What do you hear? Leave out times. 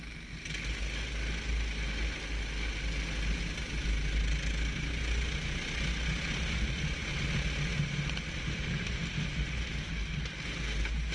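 Racing kart engine running hard at speed, heard onboard, with heavy low rumble from wind buffeting the camera microphone.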